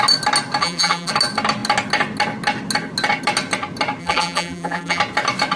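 Metal spoon stirring briskly in a drinking glass of water, clinking against the glass about six or seven times a second, while powdered gum arabic is poured in from a sachet.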